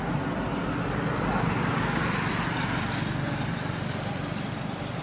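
Steady low rumble of a distant motor vehicle, swelling about two seconds in and easing off again, as if passing by.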